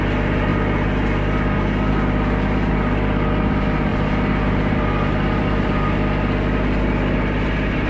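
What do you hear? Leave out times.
Compact tractor's engine running at a steady, unchanging speed: a constant drone with no revving.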